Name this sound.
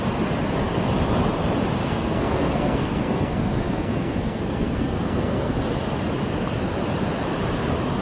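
ocean surf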